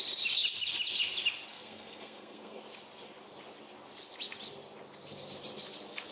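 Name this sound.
bird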